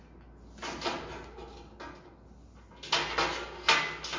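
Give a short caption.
Handling noise from a Bosch angle grinder and its power cord: several short bursts of knocking, clattering and scraping against the workbench top as the unplugged tool is lifted and its cord gathered.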